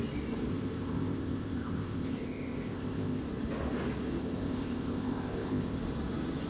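Rock-factory machinery running with a steady, even rumble, with faint voices in the background.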